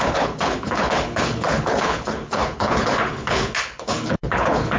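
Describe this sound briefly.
Flamenco dancer's footwork (zapateado).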